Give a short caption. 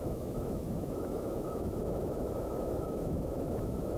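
Wind buffeting the microphone of a camera on a mountain bike riding downhill on a dirt track, mixed with the low rumble of the bike rolling over the rough ground.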